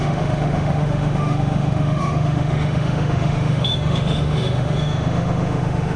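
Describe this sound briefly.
Swaraj Target 630 mini tractor's 29 hp Yanmar diesel engine idling steadily, just after being started.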